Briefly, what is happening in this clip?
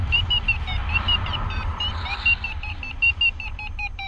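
Paragliding variometer beeping rapidly.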